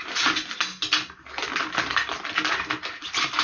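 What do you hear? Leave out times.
A clear plastic bag crinkling and rustling as the blue plastic sections of a Numicon number rod track are pulled out of it, the sections clicking and clattering against each other and the table.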